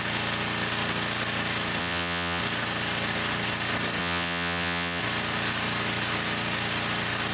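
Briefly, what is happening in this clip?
Small four-stroke engine of a Toro TimeMaster walk-behind lawn mower running steadily at a constant speed.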